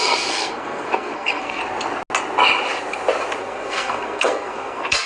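A series of sharp knocks and clatters, about half a dozen, over a steady hiss.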